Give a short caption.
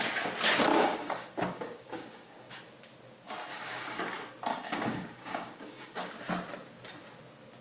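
Cardboard packaging being opened and handled by hand.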